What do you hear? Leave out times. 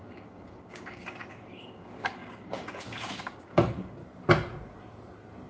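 Handling noise from a cordless circular saw being turned over and set down on a table: scattered knocks, clicks and plastic rattles.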